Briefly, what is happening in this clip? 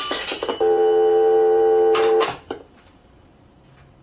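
Clicks, knocks and coin rattles from a circa 1930 two-piece payphone's switchhook and internal coin mechanism.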